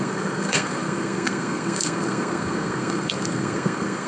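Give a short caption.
A fork stirring and lifting a dressed Thai pork-sausage salad on a plate: soft squishing of the salad with a few sharp clicks of the fork against the plate.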